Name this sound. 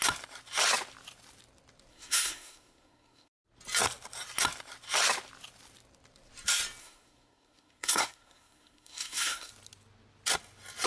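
copper wire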